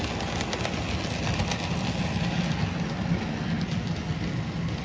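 N scale model freight train running past on its track: a steady low hum with scattered faint clicks as the cars roll over the rails and turnouts.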